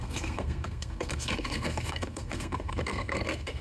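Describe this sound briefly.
Hands opening a small cardboard webcam box: fingernails scratching and picking at the cardboard and its clear plastic hanger tab, with sharp clicks and some tearing.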